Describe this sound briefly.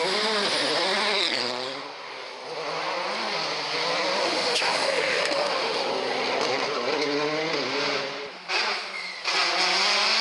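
Rally cars, among them a Škoda Fabia and a Citroën DS3, passing at full attack one after another. Their engines rev hard and drop away through gear changes and lifts, with the pitch rising and falling many times.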